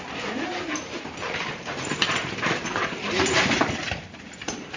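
Puppies playing rough together, giving a few short whines and yips, with scattered light knocks and scuffles.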